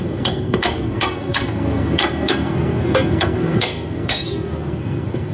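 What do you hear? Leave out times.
Hammer striking steel at a car's rear leaf-spring mounting.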